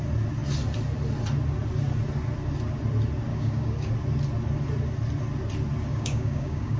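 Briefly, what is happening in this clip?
Steady low rumble of a car cabin on the move, with a few short faint clicks and ticks.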